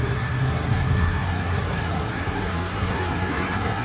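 A vehicle engine running steadily, heard as a low, even hum.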